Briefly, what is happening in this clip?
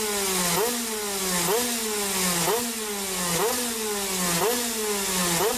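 Racing go-kart's two-stroke engine and exhaust being blipped on the stand.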